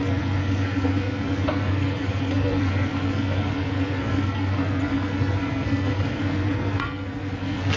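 Steady hum of a running kitchen appliance motor, with a few light clicks and a short clatter of kitchenware near the end.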